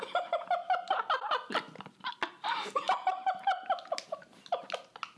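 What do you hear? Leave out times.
Women laughing and giggling in bursts, with a few sharp clicks among the laughter.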